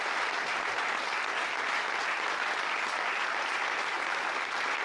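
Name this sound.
applause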